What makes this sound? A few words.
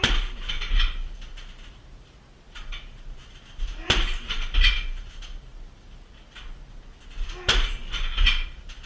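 heavy bag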